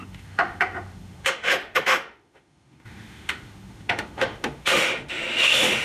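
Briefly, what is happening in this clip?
Scattered metal clanks and knocks of hand work on a lower control arm's rear mount.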